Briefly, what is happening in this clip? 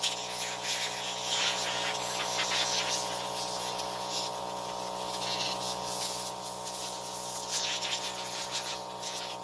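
Compressed-air blow gun hissing in repeated blasts as dust and grime are blown off a chainsaw's clutch cover, over a steady machine hum.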